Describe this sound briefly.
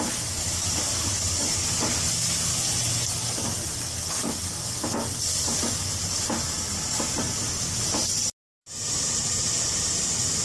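Chicken gizzards frying in oil with spices in a metal kadai, a steady sizzle, while a metal spoon scrapes and knocks against the pan as the pieces are stirred.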